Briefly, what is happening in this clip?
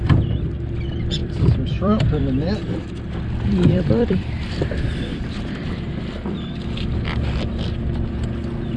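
90 hp Yamaha outboard motor idling steadily while the trawl net is hauled in by hand, with a few sharp knocks along the way.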